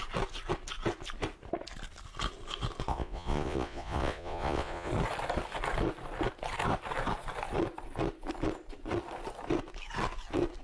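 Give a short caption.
Biting and chewing refrozen shaved ice close to a clip-on microphone: a dense, continuous run of sharp crunches and crackles.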